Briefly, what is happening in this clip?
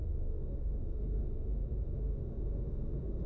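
Car driving along a paved road: a steady low rumble of engine and tyre noise.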